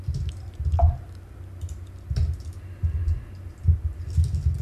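Irregular clicks and taps on a computer keyboard: a few scattered keystrokes with low thuds, not a steady run of typing.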